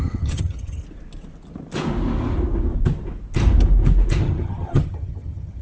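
Corvette's starter cranking the engine on the key, starting about one and a half seconds in and getting louder, with uneven clunks, about three seconds in, then dying away without the engine starting. It is a hard-start problem that the owner suspects is a cooked starter.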